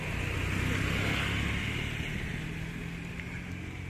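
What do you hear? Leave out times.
A motor vehicle passing on the street.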